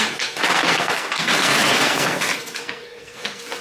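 Brown paper grocery bag rustling and crinkling as groceries are pulled out and handled. It is busiest in the first two seconds and then dies down.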